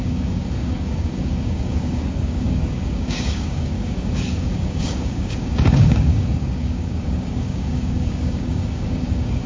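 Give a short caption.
A judoka thrown onto the tatami.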